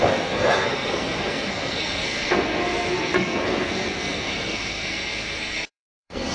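Overhead crane carrying a large steel-clad asphalt plant module: a steady mechanical rumble with several metal clanks and short squeals.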